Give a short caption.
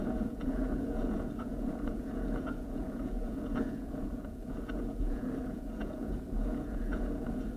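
A bicycle climbing a steep tarmac lane, heard through the bike-mounted camera as a steady rumble of road and mount vibration with scattered small knocks from bumps in the surface.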